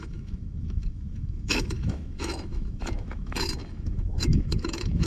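Roller chain of a Coleman CT100U minibike clicking and rattling over the rear sprocket as the rear wheel is turned by hand to work the fallen-off chain back on. The clicks come irregularly, roughly every half second.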